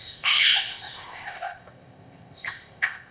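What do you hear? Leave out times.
Pet parakeet calls.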